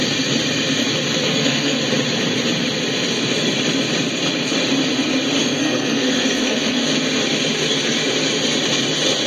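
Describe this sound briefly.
Freight train cars rolling past, a steady unbroken noise of steel wheels on rail, heard through a live railway webcam's audio feed.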